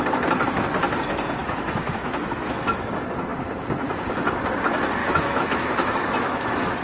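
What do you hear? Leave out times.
Caterpillar D6 crawler bulldozer working close by: its diesel engine running under load, with a steady clatter from its steel tracks as it pushes dirt and trash.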